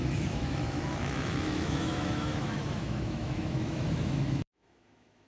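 Outdoor city traffic noise, a dense steady rumble of road vehicles, that cuts off suddenly about four and a half seconds in.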